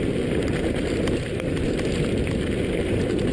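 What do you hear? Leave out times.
Mountain bike rolling fast down a gravel track: a steady rumble of knobby tyres on loose stones, with frequent short clattering knocks from the bike jolting over the rough surface, heard through a GoPro's housing.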